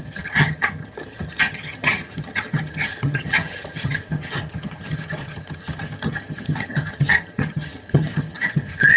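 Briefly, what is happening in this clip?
A small terrier scuffling and snuffling as it plays on a carpet, with a couple of brief whimpers.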